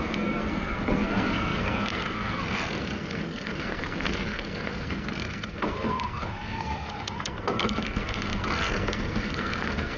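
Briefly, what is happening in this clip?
Electric mountain bike climbing a dirt trail: the Bosch CX mid-drive motor whines, its pitch drifting up and down with pedalling, over tyre rumble and scattered clicks and knocks from the bike on rough ground.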